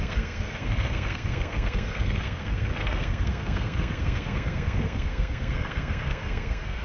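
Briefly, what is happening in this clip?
Mountain bike ridden fast down dirt singletrack: steady wind rush on the action-camera microphone with tyres rolling on dirt and the bike rattling, dropping out briefly a few times.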